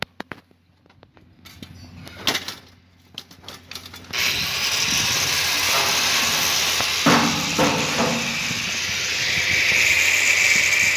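Scattered clicks and taps from handling sheet metal. About four seconds in, a cordless drill starts running steadily, driving screws into a galvanized sheet-metal damper frame, and a higher whine joins about nine seconds in.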